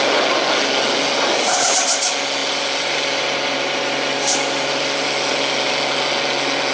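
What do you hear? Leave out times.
Heavy engine running steadily at an even pitch.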